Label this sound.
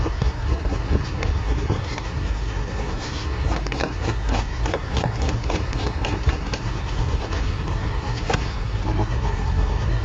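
colored pencil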